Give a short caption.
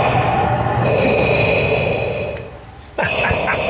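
Darth Vader's mechanical respirator breathing.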